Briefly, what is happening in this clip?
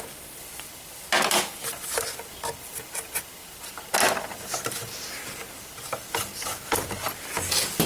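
A rubber air-intake hose being worked loose from the turbocharger by hand: rubbing and handling noise with scattered knocks and clicks.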